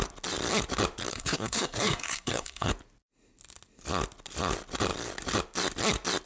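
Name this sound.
machete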